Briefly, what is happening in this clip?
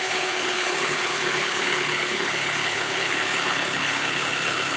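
GALAX PRO corded jigsaw cutting a wooden board.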